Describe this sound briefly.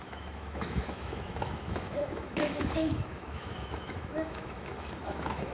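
A cardboard toy box being opened by hand.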